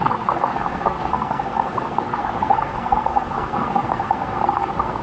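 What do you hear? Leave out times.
Zinc dissolving in concentrated nitric acid in a beaker: a steady fizzing crackle of many tiny bubble pops as the reaction gives off nitrogen dioxide gas.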